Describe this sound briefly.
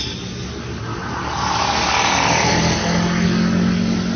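A motor engine passing by.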